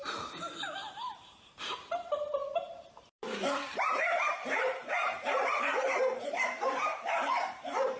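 Small dogs barking and yipping rapidly and without pause, several yelps a second, starting sharply about three seconds in. Before that there are only a few quieter wavering whines.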